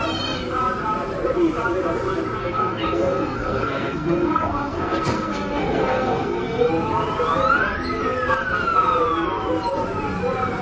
pendant le tournage de Signature
St Denis, Reunion, 8 August 2010